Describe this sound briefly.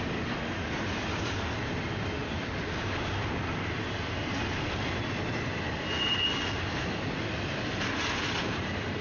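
Double-stack intermodal container cars of a Norfolk Southern freight train rolling past.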